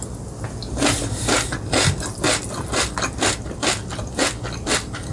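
A person chewing a mouthful of crispy extruded-rice protein muesli in milk, crunching steadily about twice a second.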